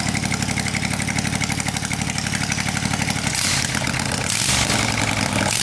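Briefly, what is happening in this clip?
Honda GX670 670 cc V-twin petrol engine running steadily at idle on the bench, with a loud, hissy, jet-like edge to its sound.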